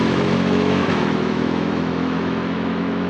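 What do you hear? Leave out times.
Bentley Continental GT3 race car's twin-turbo V8 pulling through the gears, its pitch climbing and dropping at each shift.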